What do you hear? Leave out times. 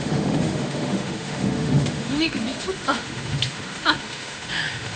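Steady rain falling, with thunder rumbling.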